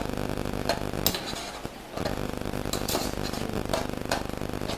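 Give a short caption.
A metal spoon stirring simmering lentils in a stone-coated pot: a run of irregular clicks and scrapes as the spoon knocks the pot's side, over a steady low hum.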